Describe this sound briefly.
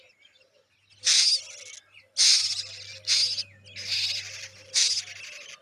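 House crow nestlings begging for food with high, noisy calls.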